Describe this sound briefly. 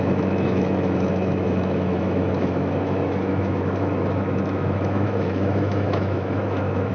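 Lada Niva 4x4's engine running with a steady low drone as it drives on a rough dirt track. The sound changes in character a few times.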